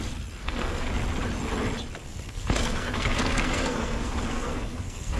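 Full-suspension mountain bike (Scott Ransom) riding down a dirt downhill trail: tyres rolling over the ground and the bike rattling over bumps. Wind rushes over the chin-mounted camera, and the loudness rises and falls with the terrain.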